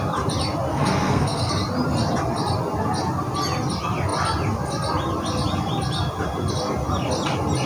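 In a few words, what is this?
bird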